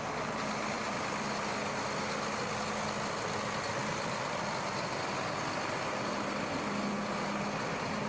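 Diesel engine of a Renault Premium hooklift truck idling steadily.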